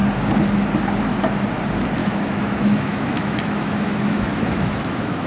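Steady road traffic noise with a low hum that fades out near the end, and a few light clicks and knocks on top.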